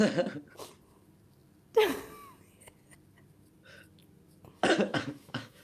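A person coughing in three bouts a couple of seconds apart. Each bout is a sudden, loud hack, and the last one is longer and broken up. This is a genuine cough, not a put-on one.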